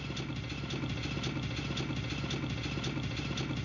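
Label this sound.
punching dummy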